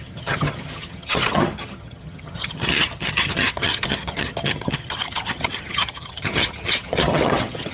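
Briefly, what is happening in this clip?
Knife blade cutting and scraping through thick, snow-like frost built up inside a freezer: irregular crunching and tearing, with several longer, louder stretches of crunch.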